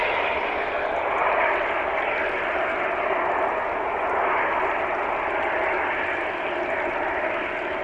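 Steady rushing of water circulating through a fish holding tank, heard underwater: an even hiss-like wash that does not change.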